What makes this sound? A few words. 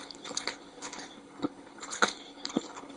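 dog chewing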